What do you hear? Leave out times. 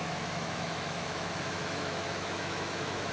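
Engine and road noise from inside a moving vehicle.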